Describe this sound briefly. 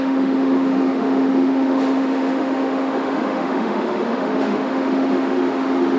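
Paint spray booth's ventilation running with a steady droning hum.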